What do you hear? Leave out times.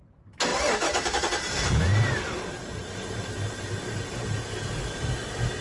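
Volvo Penta 8.1L marine V8 starting from cold.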